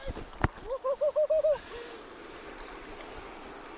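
Two sharp knocks, then a man's excited wavering whoop of about six quick pulses, then a steady wash of lake water at the rocky shoreline as a bass is landed by hand.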